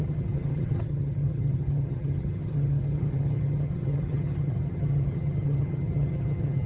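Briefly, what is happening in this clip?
Commercial airliner's jet engines at takeoff power, heard from inside the cabin: a loud steady rumble with a thin high whine over it, through the takeoff roll and lift-off.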